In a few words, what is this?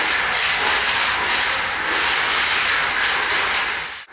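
hiss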